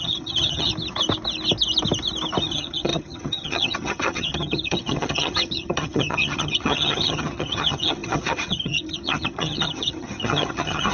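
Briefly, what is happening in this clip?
A flock of 19-day-old chicks peeping continuously in short, high notes while pecking at feed, with many quick pecking ticks against a faint steady hum.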